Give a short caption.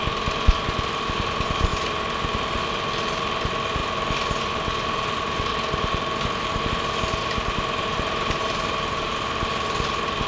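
Film projector running: a steady mechanical whir with a fast, even clatter from the film transport, heard through a home-movie transfer.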